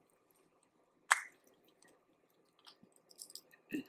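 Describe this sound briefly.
Wet eating sounds of peeling and eating boiled crawfish.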